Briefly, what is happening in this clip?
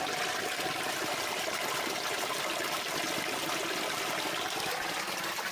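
Spring water flowing steadily from the spring's outlet.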